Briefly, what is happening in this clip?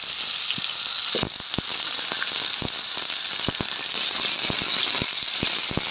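Murrel fish pieces shallow-frying in hot oil in a wide pan.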